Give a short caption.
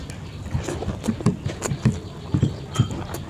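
Close chewing and lip smacking of a person eating rice by hand: irregular wet clicks and soft thumps.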